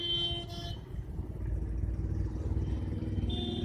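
Road traffic runs over a flyover with a steady low rumble. A vehicle horn honks loudly right at the start, twice in quick succession over about a second. Another horn sounds near the end.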